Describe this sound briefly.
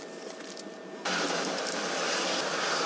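Handling noises of a motorcycle's spoked rear wheel being worked into place: rustling and rubbing.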